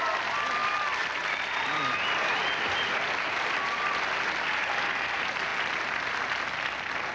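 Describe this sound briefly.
A studio audience applauding, starting just after a moment of quiet.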